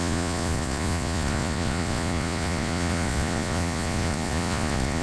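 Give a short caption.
Jet boat's LS-swapped V8 engine running steadily at speed under load.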